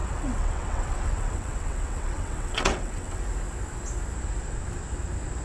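Outdoor background noise: a steady low rumble with a constant thin high-pitched tone over it, and one short sharp sound a little over two and a half seconds in.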